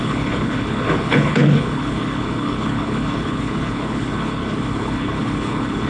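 Steady low hum, with three quick knocks about one and a half seconds in, the third the loudest.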